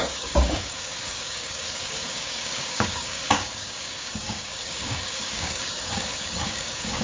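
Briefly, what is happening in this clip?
Chicken frying in oil in a pan, a steady sizzle.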